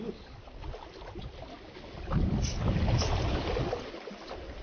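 Sea waves washing against breakwater rocks with wind buffeting the microphone; the water surges louder about halfway through, with two short sharp clicks.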